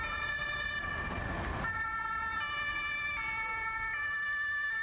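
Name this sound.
ambulance siren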